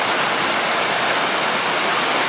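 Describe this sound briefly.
Steady, even rushing hiss of an outdoor nature ambience, with no gusts, swells or distinct events.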